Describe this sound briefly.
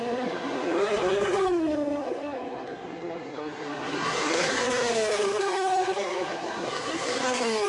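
Race cars passing one after another at full speed along a long straight, about ten in all, each engine note dropping sharply in pitch as it goes by.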